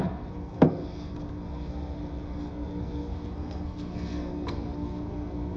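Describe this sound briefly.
A few short knocks of a steel drain plug and wrench being set down on a plywood board.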